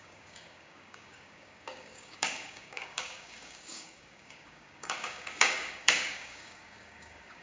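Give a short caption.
Metal forks and spoons clinking and scraping against a plate and a tray as food is served and eaten, in scattered sharp clicks.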